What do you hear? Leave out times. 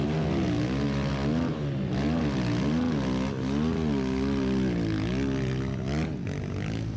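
Dirt bike engines revving up and down over and over, their pitch rising and falling, as the bikes are worked through deep mud.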